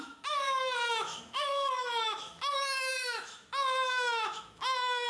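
Newborn baby crying in a steady run of about five cries, roughly one a second, each dropping in pitch as it ends.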